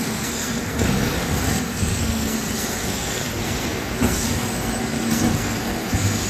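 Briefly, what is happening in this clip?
A Cincinnati Milacron Magna MTs 55 injection molding machine running, a steady hum and hiss with a few light clicks.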